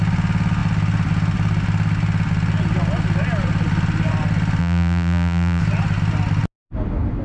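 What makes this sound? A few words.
engine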